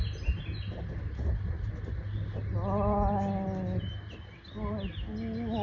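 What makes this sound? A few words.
birds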